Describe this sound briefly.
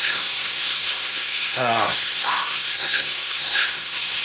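Diced onions sizzling steadily in olive oil in a hot wok.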